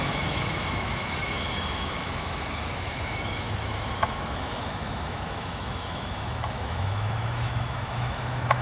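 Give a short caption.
Esky Honeybee CP2 electric RC helicopter in flight.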